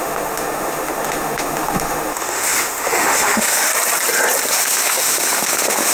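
Gloved hands digging through wet, muddy soil: irregular scraping and squelching with small gritty clicks, becoming busier about two seconds in.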